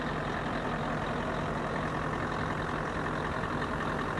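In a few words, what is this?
truck engine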